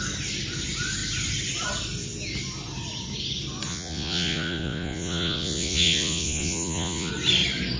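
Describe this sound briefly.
Many birds chirping and calling at once from forest trees, a dense overlapping chorus of short high calls.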